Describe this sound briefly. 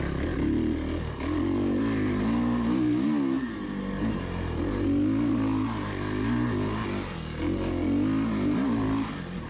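Off-road race dirt bike engines at full race pace, revving up and dropping back again and again as they go through the gears.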